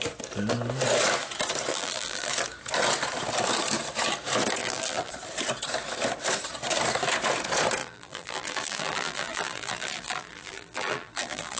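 Cardboard box flaps being pulled open and hard plastic model-kit parts being lifted out: a continuous crinkling and rustling of cardboard with small clicks and clatters of plastic, pausing briefly twice.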